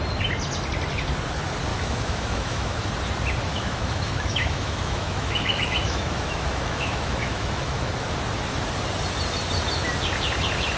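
Open-country ambience: a steady low rumble with small birds giving short, rapid chirping calls now and then, including a quick run of chirps about five and a half seconds in and another near the end.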